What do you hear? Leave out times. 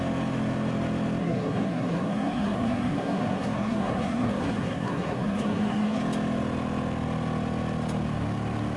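Side-by-side UTV engine heard on board while driving, running steadily with the revs rising and falling several times as the throttle changes.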